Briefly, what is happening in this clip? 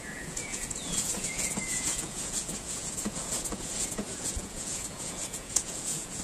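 A piece of yeast dough being rolled and rounded into a ball under the hand on a smooth worktop: soft, irregular sticky taps and rubbing.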